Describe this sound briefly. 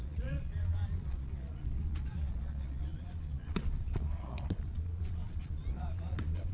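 Wind rumbling on the microphone over faint voices of players and spectators calling out, with a few sharp knocks along the way.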